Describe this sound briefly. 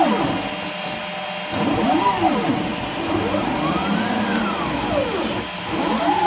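Niryo One six-axis robotic arm's stepper motors whining as the arm carries a bottle back and forth.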